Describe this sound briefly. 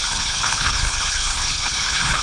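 Motorcycle riding on a wet road: a steady hiss of wind and tyres on wet asphalt over a low rumble.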